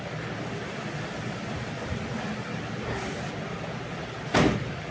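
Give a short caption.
A steady low mechanical hum fills the room.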